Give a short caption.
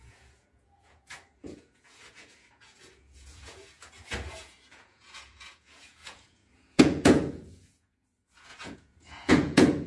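Dull knocks as ceramic wall tiles are tapped into the adhesive bed to set them: about ten strikes at uneven intervals.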